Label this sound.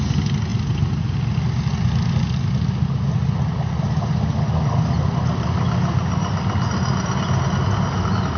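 hi-rail truck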